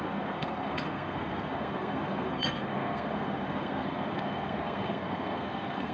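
A metal spoon clinks sharply against a glass bowl near two and a half seconds in, ringing briefly, after two lighter taps about half a second in, over steady background noise.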